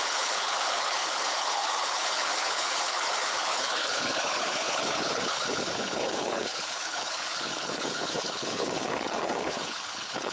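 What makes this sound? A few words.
tractor engine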